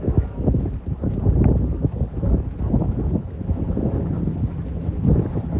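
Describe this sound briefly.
Wind buffeting the microphone of a golf cart moving along a dirt road, in uneven gusts, along with the cart's low running rumble.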